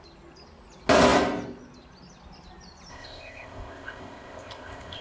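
One sudden loud knock or clatter about a second in, dying away over about half a second, followed by faint high chirps like birds in the background.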